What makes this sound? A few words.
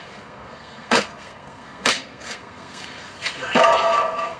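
spade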